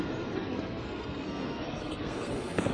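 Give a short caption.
Aerial fireworks display: a dense, continuous run of shell bursts and bangs.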